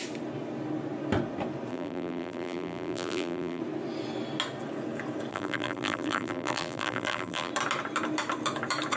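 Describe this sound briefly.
Bottles clinking lightly as seasonings are poured into a white ceramic bowl, over a steady background hum.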